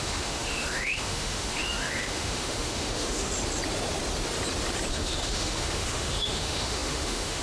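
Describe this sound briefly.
Outdoor ambience.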